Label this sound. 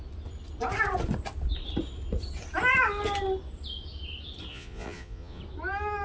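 cat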